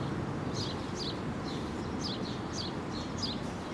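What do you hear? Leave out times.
Small birds chirping over and over in quick, high, falling notes, in bursts throughout, over a steady low rumble.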